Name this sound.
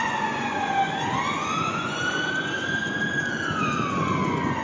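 police siren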